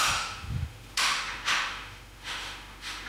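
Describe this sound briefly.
Hex key working the bolts of an aluminium mounting-rail frame.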